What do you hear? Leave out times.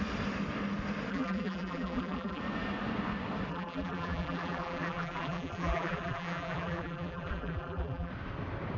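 Jet airliner engines running.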